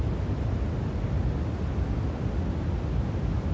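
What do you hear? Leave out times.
Steady pink noise: an even, unchanging hiss, fullest in the low end and thinning toward the highs.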